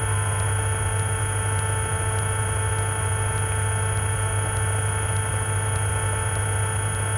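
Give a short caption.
Cessna 172's piston engine running steadily at low taxi power, heard inside the cabin as a constant drone with a hum.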